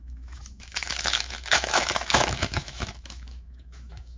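Plastic wrapper of a trading card pack crinkling as it is handled and opened, loudest from about one to three seconds in, then dying down to softer rustling.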